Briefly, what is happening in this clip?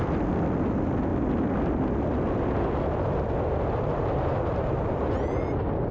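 Airflow rushing over the microphone in paragliding flight.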